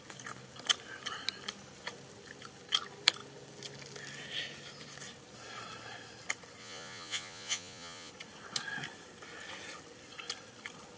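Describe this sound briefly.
A person chewing mouthfuls of grilled tire track eel, close to the microphone, with many sharp crunches and mouth clicks at irregular intervals.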